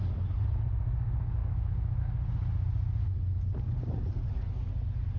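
Fishing boat's engine running steadily in forward gear at low speed, a deep, even drone.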